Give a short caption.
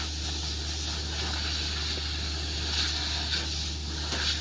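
Construction-site noise: a steady low hum under a constant hiss, with scattered short knocks and clatters.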